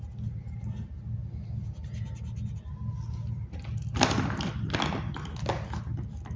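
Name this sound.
crayon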